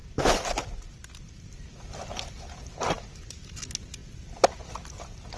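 Scattered short rustles and taps of a roasted chicken being handled and torn apart on a palm leaf, with one sharp click a little before the end.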